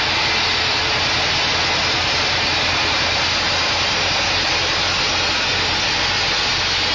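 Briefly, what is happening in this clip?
Band sawmill running steadily as its band blade saws lengthwise through a teak log.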